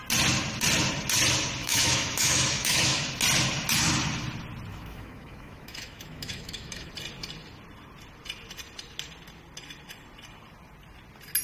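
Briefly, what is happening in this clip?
A star nut being driven into an e-bike fork's steerer tube with a star-nut setting tool, heard as repeated sharp knocks.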